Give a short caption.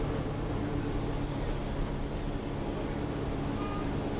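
Inside a New Flyer XDE40 diesel-electric hybrid bus (Cummins L9 diesel, Allison EP40 hybrid drive) pulling away and driving.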